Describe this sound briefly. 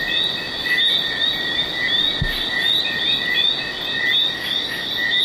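Busy night rainforest chorus of frogs calling in many overlapping, rapid rising chirps over a steady high insect trill.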